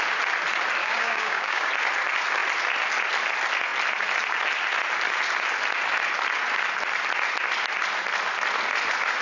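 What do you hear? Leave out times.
Audience applause: many people clapping, steady and dense, without a break.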